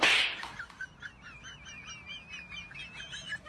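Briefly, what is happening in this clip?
Warbling, bird-like chirping whistles that wobble up and down in pitch.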